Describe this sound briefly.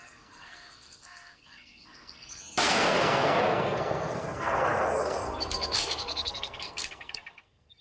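Woodland birdsong with a few sharp clicks.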